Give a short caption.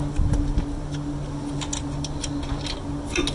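Allen key and ratchet tightening a bolt on a steel ski-holder bracket: irregular small metal clicks and ticks.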